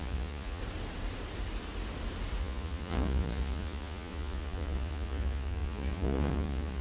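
Loud steady rushing and rumbling of wind buffeting a phone's microphone on a moving train, mixed with monsoon rain and falling water. Two brief swells come about three and six seconds in.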